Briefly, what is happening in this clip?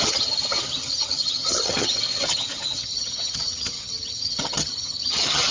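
Insects trilling in one steady high note, with a few louder bursts of noise from something nearby.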